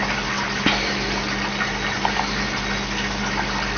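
Steady low electrical hum with a faint hiss, from the powered speakers and console, and a small click about half a second in.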